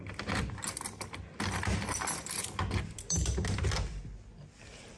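A bunch of keys jangling and a key rattling in a door lock as it is turned, with dense clicks that stop about four seconds in.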